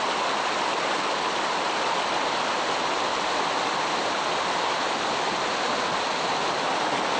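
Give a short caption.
Mountain stream rushing over cobbles and shallow riffles.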